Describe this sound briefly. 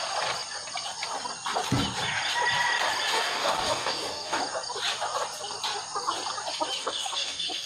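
Caged white ready-to-lay pullets clucking and calling.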